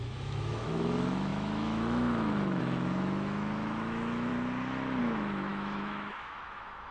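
Mercedes S580 4Matic's 4.0-litre twin-turbo V8 through a stainless-steel active cat-back exhaust with its valves closed, accelerating away. The engine note climbs, dips briefly about two seconds in, climbs again and holds, then drops away about six seconds in.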